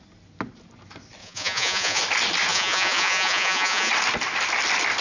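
Audience applauding, starting about one and a half seconds in after a quiet moment with a single light knock.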